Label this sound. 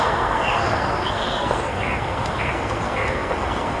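birds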